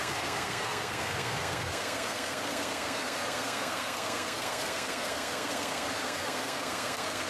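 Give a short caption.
Steady rain, an even hiss of falling drops.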